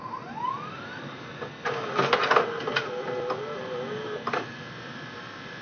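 VCR loading a VHS cassette and threading the tape around the head drum. A motor spins up with a rising whine, then a wavering motor hum runs with a series of mechanical clicks and clunks from the loading mechanism.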